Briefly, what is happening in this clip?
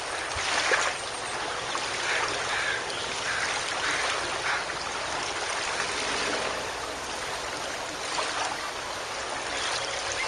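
Waterfront ambience: a steady wash of water and wind noise over a faint low hum.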